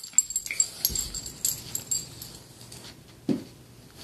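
Two dogs, a puppy and an adult bulldog, play-fighting on carpet: faint scuffling and dog breathing and snuffling, with one short low sound about three and a half seconds in.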